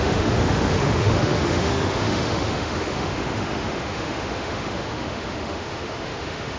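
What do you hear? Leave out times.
Sea surf and wind.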